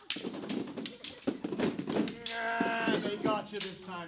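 Kali sticks clacking together in quick succession during a fast partner striking drill, with children yelling and cheering. A long, held shout comes a little past halfway, followed by more shouting.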